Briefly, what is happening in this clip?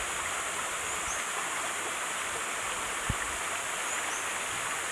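Shallow rocky stream running steadily, with a few sharp clicks and some soft low thumps along the way.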